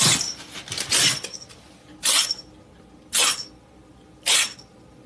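Grey tabby kitten sneezing over and over, five short sharp sneezes about a second apart.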